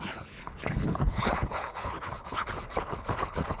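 Close scraping, rubbing and knocking of someone moving about and handling things on an RV roof, starting about a second in and running on as a dense scratchy clatter of small clicks and knocks.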